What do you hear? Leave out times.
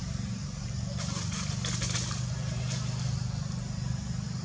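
A steady low background rumble.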